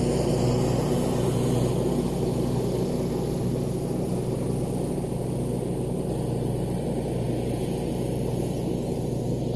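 Lawn mower engine running steadily, a little louder for the first second or so and then holding level.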